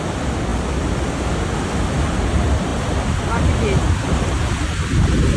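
Niagara Falls: the river's rapids pouring over the brink, a steady rush of water with a heavy low rumble.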